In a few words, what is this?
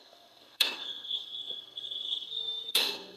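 hammer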